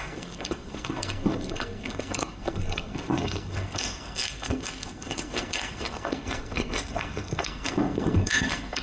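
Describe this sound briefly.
Close-miked eating: a person chewing and smacking mouthfuls of food, with many sharp, irregular crunchy clicks.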